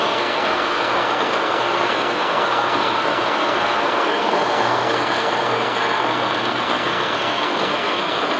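8-inch face mill on a Lucas 441B-48 horizontal boring mill cutting across a metal angle plate, a steady machining noise with a faint steady tone running under it. The spindle is slowed to keep down the chatter that came at higher speed.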